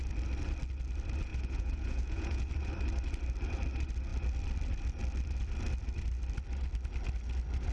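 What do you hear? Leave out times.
Steady rumble of wind buffeting the microphone, with tyre noise from a bicycle rolling along a rough asphalt road.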